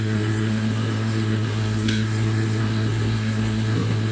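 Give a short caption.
Ventrac 4500Z compact tractor's engine running at a steady speed, with an even, unchanging hum and a couple of faint clicks.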